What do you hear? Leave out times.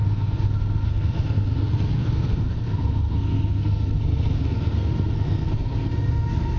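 Canadian Pacific freight train passing at speed.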